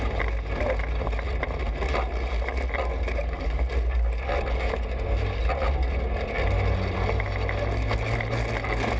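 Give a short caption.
Trailmaster 200 XRX dirt bike's small single-cylinder four-stroke engine running under way, its pitch stepping up and down several times with throttle and gear changes. Many short knocks and rattles come from the bike jolting over the rough trail.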